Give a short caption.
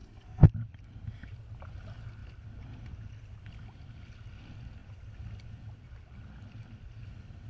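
Sea water lapping and gurgling against a plastic sit-on-top kayak over a steady low rumble, broken by a few sharp knocks.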